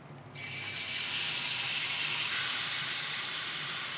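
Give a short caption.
Marinated chicken pieces hitting hot oil in a small metal karahi.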